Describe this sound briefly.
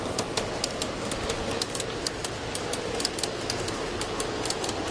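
A long G-scale model freight train on steel wheels rolling past on garden-railway track, with a dense, fast clicking and rattling of wheels over the rails.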